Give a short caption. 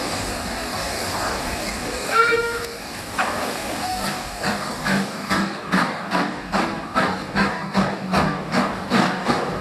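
Metropolitan Railway steam tank locomotive passing close by under power.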